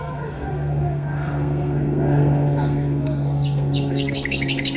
Richview Ave, Toronto, ON, Canada - Cardinal Singing on Sunny Day
Cardinal singing on a sunny day on a quiet street.
Ontario, Canada